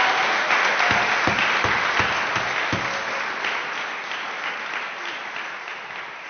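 Audience applauding, with a run of low thumps between about a half and two and a half seconds in; the applause fades steadily away to near silence.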